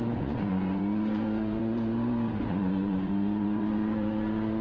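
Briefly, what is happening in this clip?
Renault Clio E1 Turbo hillclimb car's 2.0-litre turbo four-cylinder from the Mégane RS, accelerating hard and climbing through several upshifts. It is heard first from the roadside.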